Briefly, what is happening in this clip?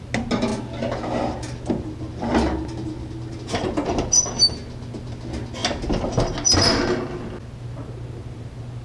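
Stainless steel oven door being opened and a metal springform cake tin set inside, with a run of small clanks and clicks.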